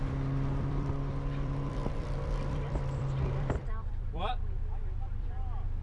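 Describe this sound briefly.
Honda B20B four-cylinder with an aftermarket Vibrant muffler, heard from inside the cabin, running with a steady drone under way.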